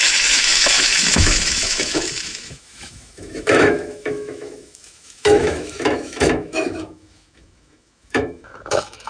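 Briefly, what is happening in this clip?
Utensils clinking and scraping as pancake batter is stirred in a bowl.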